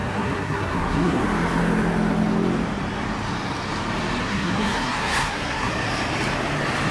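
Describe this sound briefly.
Road traffic on a city street: cars and motorbikes go by one after another, each engine swelling and fading.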